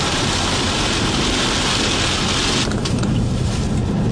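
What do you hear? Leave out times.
Heavy rain beating on a car's roof and windshield during a severe thunderstorm, a dense steady hiss heard from inside the vehicle.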